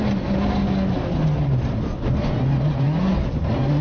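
Rally car engine heard from inside the cockpit, with its revs dropping as the car slows for a tight corner. The revs stay low with one brief pick-up, then start rising again near the end as it accelerates away, over steady road and gravel noise.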